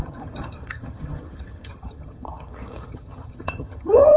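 Eating sounds: chopsticks and spoons clinking against ceramic bowls, with chewing and small mouth noises. Near the end comes a loud, drawn-out 'mmm' of enjoyment, rising then falling in pitch.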